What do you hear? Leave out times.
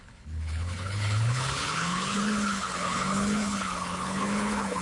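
Small MPV's engine revving hard up a steep climb.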